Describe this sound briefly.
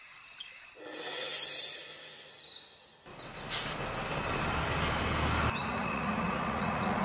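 Birds chirping in quick runs of high notes.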